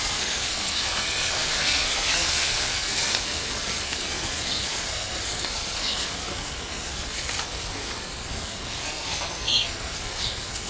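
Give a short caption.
Steady outdoor ambience: an even hiss with a few short, high bird chirps.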